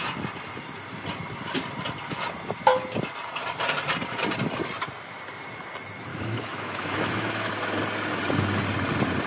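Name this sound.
electric blower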